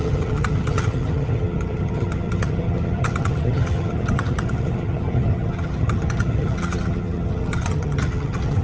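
Scania K230UB city bus heard from inside the passenger cabin while under way: a steady low diesel engine and road drone, with interior panels and fittings rattling and clicking over it.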